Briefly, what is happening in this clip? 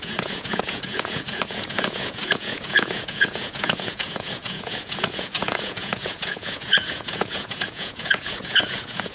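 Bow drill fire-making: a wooden spindle turning in a fireboard under a deer antler bearing block as the bow is sawn back and forth in steady rapid strokes, with a short squeak on each stroke.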